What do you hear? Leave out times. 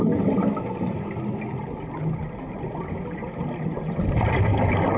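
Scuba diver's exhaled bubbles gurgling out of the regulator, heard underwater in two bursts.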